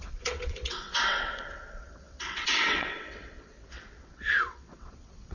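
Steel pipe gate clanking and rattling as the end of a fly rub is fastened to it: two sharp knocks, each ringing on for most of a second. A brief falling squeak comes near the end.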